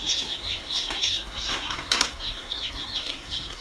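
Newly hatched chicks peeping: rapid high chirps, each sliding down in pitch, several a second.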